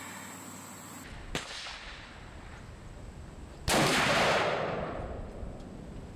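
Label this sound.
rifle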